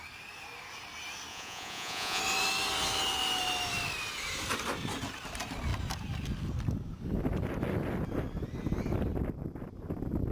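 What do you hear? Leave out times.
Radio-controlled cars racing on asphalt.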